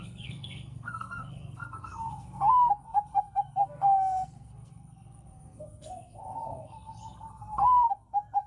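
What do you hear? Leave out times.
Zebra dove (perkutut) cooing.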